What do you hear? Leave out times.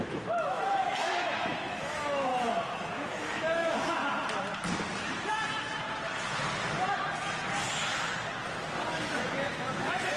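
Ice hockey play in a rink: players' indistinct shouts and calls over a steady echoing din, with scattered sharp clacks and slams of sticks and puck, some against the boards.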